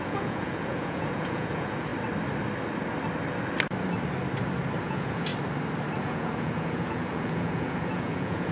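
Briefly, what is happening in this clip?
Steady street traffic noise.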